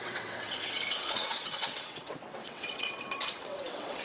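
Broken glass and debris clinking and scraping in several short bursts as the shards are swept up with a broom, with a sharp clink near the end.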